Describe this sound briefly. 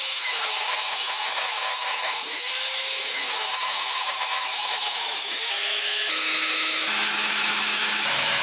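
Table saw running and ripping maple boards into half-inch strips.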